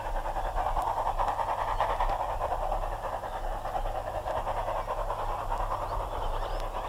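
A British Railways 'Jubilee' class 4-6-0 steam locomotive, No. 45617 Mauritius, working hard up a steep gradient with a passenger train and no banking engine. Its exhaust beats run on in a steady rhythm.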